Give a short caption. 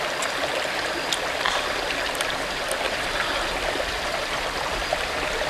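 Steady rush of a stream flowing over rocks, with a few sharp clicks.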